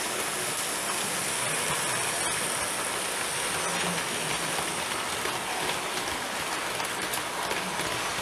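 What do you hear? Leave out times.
OO gauge model trains running past: a steady rolling noise of wheels and motors on the track, with a few sharp clicks.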